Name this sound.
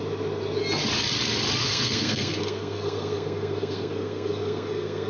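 sewing machine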